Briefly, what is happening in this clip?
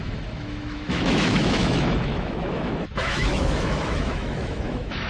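Film sound of tanker trucks exploding.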